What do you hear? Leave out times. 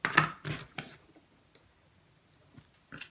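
Wooden spring clothespins being handled and clipped onto a wire wreath frame: clusters of short clacks and clicks of wood and metal.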